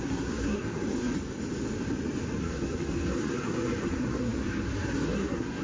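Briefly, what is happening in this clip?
BNSF freight train's boxcars and covered hoppers rolling past close by at a grade crossing. A steady loud rumble with clickety-clack wheel clatter over the rail joints, which does not let up.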